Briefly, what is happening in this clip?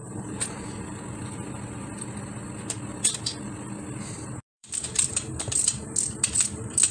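Old mountain bike suspension fork being taken apart and handled by hand: metal stanchion tubes and fork parts clinking, tapping and clicking in scattered small knocks.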